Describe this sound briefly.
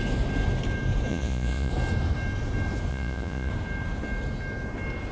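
Double-stack intermodal freight train rolling steadily through a grade crossing, its cars and wheels making a loud, continuous rumble. The crossing's Safetran Type 3 low-pitch bell rings steadily over it.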